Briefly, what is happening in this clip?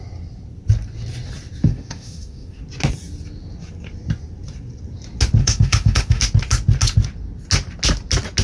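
Sharp taps and knocks as a Lexan window pane in its rubber gasket is worked by hand into a Humvee X-door's metal window frame: a few single knocks.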